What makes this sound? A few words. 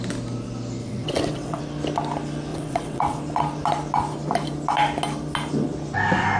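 liquid pouring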